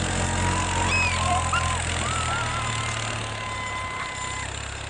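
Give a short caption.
Low engine drone of a side-by-side utility vehicle towing a snow tube, under a steady rushing noise.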